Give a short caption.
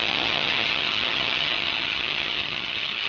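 Suzuki DR650's single-cylinder engine pulling the motorcycle along at road speed, its pitch rising and falling with the throttle and gears.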